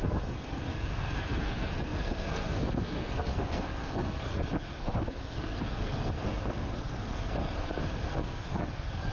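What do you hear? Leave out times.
Commuter motorcycle riding along a road: the engine runs steadily under wind rushing over the microphone.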